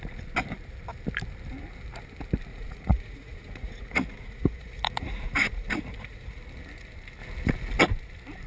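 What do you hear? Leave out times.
Underwater sound picked up by a diver's camera.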